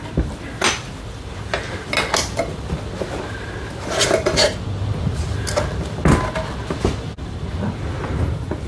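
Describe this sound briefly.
Metal screw bands being set on and twisted onto glass canning jars over their flat metal lids, giving a scattered series of sharp metal clicks and clinks. The bands are turned finger-tight, since over-tightening can buckle the lids.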